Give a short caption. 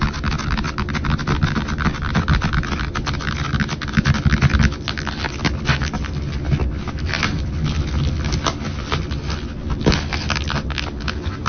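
Fingertips scratching and rubbing a plastic-wrapped cardboard box, with soft crinkling of the cellophane wrap and a few sharper ticks. Faint and continuous.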